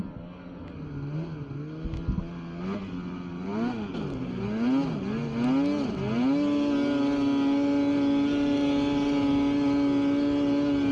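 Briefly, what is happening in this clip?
Polaris 9R snowmobile's two-stroke engine under hard throttle while climbing deep powder.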